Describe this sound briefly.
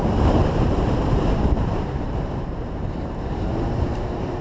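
Heavy wind rushing and buffeting over the microphone of a camera moving fast down a longboard descent, with the rumble of the wheels rolling on asphalt underneath.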